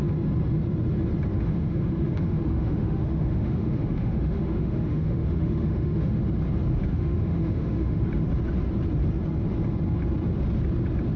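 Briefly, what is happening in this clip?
Steady cabin noise inside a Boeing 777-300ER airliner: a deep, even rumble of engines and air that holds level throughout.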